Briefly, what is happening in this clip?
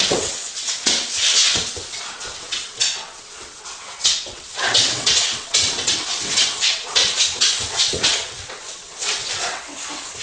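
Two dogs play-fighting on a hard wooden floor: a jumble of quick claw clicks and scrabbling, with whining.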